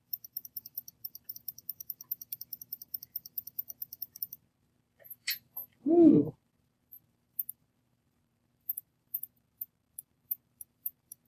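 Rapid run of small clicks from a computer mouse, about ten a second, for some four seconds, then scattered single clicks, as a layer's opacity is adjusted. About six seconds in comes a short hum from a voice, falling in pitch.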